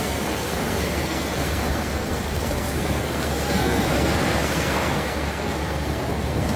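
Small sea waves breaking and washing up a shingle beach in a steady wash of surf, one surge swelling about three and a half seconds in.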